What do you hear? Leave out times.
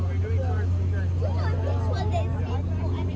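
A small passenger boat's engine running at a steady low drone.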